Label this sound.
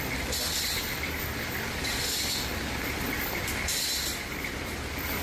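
chainsaw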